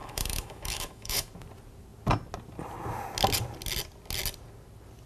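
Hand ratchet with a #3 Phillips bit working loose tight screws on a KitchenAid mixer's metal lower housing: short clicking and grinding bursts, several in a row, as the screws are broken free.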